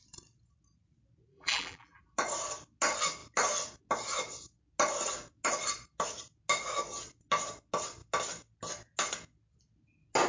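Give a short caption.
Spatula scraping and knocking against a kadai and a plate as cooked chicken is emptied out of the pan.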